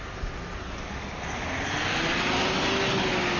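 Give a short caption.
Road traffic noise: a steady low rumble.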